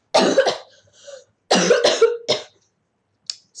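A young girl coughing hard in two bouts, the first about a third of a second in and the second just before two seconds in, each a few harsh coughs close together. The coughing comes from a cold.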